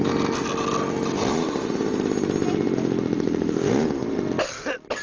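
A radio-controlled model airplane's engine buzzes steadily as the plane rolls down the runway and lifts off. About five seconds in there is a short, loud rush of noise, and the engine sound is fainter after it.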